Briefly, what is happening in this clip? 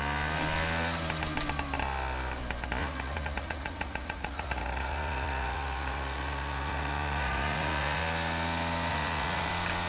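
Vespa scooter engine and exhaust heard close to the exhaust while riding.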